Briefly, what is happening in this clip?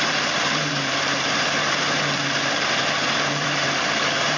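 Dronningborg Dania D950 combine harvester running steadily while cutting and threshing barley.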